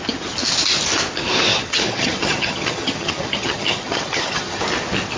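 Close-miked eating sounds: chewing with irregular small clicks and crackles, several a second.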